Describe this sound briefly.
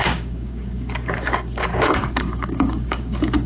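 Irregular clicks and clacks of a 3D-printed eNABLE Phoenix v2 prosthetic hand being worked, its plastic fingers and joints clicking and tapping, some in quick clusters.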